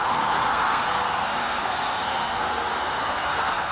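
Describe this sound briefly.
Steady roar of motorway traffic on wet asphalt: tyre hiss and engine noise from many cars, vans and trucks, swelling and easing slightly as vehicles pass below.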